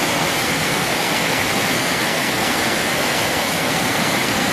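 Heavy rain pouring steadily onto a flooded street, a dense, even hiss of rain hitting standing water.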